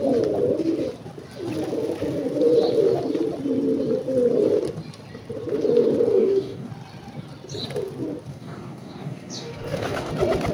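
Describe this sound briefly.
Feral rock pigeons cooing in a flock.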